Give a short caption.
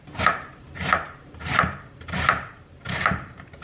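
Chef's knife chopping an onion on a wooden cutting board.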